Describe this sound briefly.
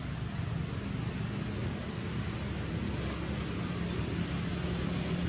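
Steady outdoor background noise with a low rumble, and no clear animal calls.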